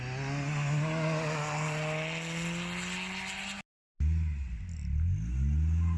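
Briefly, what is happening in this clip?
A Renault Twingo's engine accelerating hard on a sprint track, its pitch climbing steadily and getting louder.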